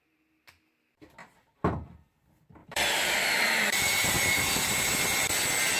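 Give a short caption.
Kitchen sounds while tea is made.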